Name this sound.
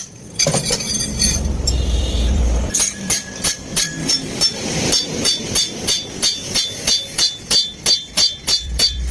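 hammer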